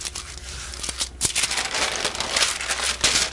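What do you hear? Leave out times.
Parchment paper rustling and crinkling as it is lifted and folded over to flip a round of pie dough, with hands brushing across the floured dough.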